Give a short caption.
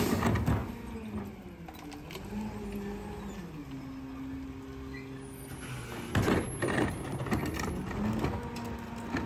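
Rear-loader garbage truck's diesel engine running up to speed and dropping back several times to drive the packer hydraulics. Loud clanks and bangs of plastic carts being tipped and knocked against the hopper.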